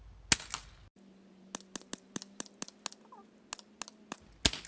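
Two shots from a .177 CO2 air revolver (a Crosman Vigilante), one about half a second in and one near the end, with a run of about a dozen short, sharp clicks between them.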